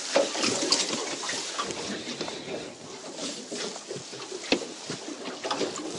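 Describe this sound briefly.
Water slapping and sloshing against the hull of a small drifting boat, with wind on the microphone and scattered sharp knocks and splashes.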